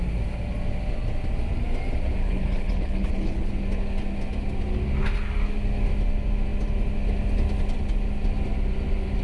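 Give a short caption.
John Deere 6170R tractor's six-cylinder diesel engine and drivetrain heard from inside the cab while driving, running steadily at a constant speed.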